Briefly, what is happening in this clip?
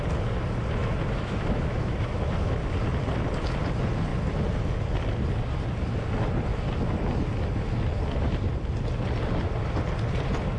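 Wind rushing over the microphone of a camera on a moving bicycle: a loud, steady low rumble with a few faint ticks on top.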